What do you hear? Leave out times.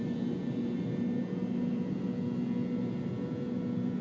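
Jet airliner's engines heard from inside the cabin over the wing, spooling up for takeoff: a rising whine over a steady roar that grows louder throughout.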